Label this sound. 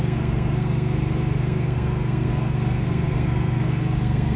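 car engine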